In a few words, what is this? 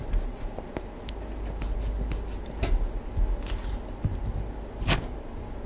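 spray can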